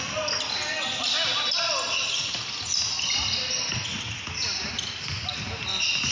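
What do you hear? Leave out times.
Basketball bouncing on a hardwood gym floor during live play, with scattered voices of players and onlookers, echoing in a large hall.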